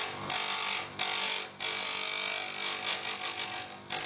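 Einhell GC CS 235 E chain sharpener's Stihl grinding wheel grinding a saw-chain cutter tooth: a harsh, hissing metal-on-abrasive grind in several passes broken by short gaps, with the sharpener's electric motor running underneath.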